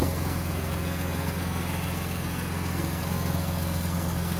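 A vehicle engine idling steadily: a low, even hum that does not change.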